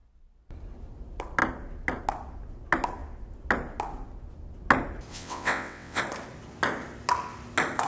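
Table tennis rally: the ball clicking off the paddles and bouncing on the table in a quick run of sharp hits, about two to three a second, starting about half a second in.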